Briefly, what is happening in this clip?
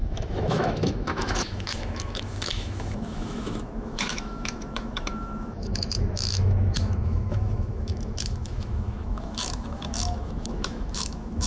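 Metal tools and carburetor parts clicking, clinking and knocking as they are handled while working on a motorcycle's Mikuni carburetors, with rustling in between.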